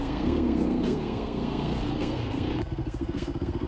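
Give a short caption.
Beta RR 450 enduro dirt bike engine, cutting in abruptly.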